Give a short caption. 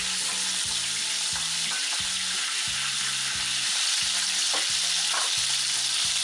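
Catfish pieces frying in hot oil in a wok.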